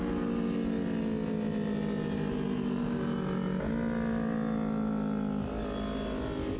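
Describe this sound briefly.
2020 Kawasaki Ninja 400's parallel-twin engine heard from on board, its note rising under throttle and falling again several times as the rider rolls off and lets engine braking slow the bike into corners. A steady rush of wind runs under it.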